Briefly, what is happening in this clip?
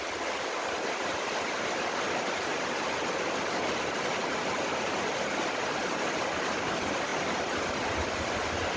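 Steady rain falling on the leaves of garden trees and shrubs, an even hiss that holds at one level throughout.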